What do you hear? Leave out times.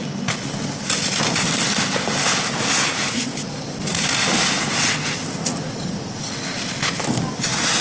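Balls of dry black sand crushed and crumbled between the hands.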